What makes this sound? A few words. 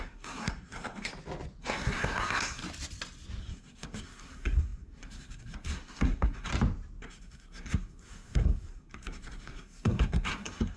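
power drill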